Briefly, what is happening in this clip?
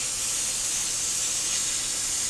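Plasma cutter arc hissing steadily as a CNC torch cuts 22-gauge sheet steel; an Everlast PowerPlasma 50S running at its lowest setting of 19 amps. The hiss is high and even, with no pauses.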